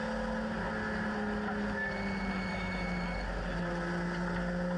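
BMW E30 race car's engine heard from inside the cabin, running steadily under load at track speed with wind and road noise. The engine's pitch drops slightly a little past halfway.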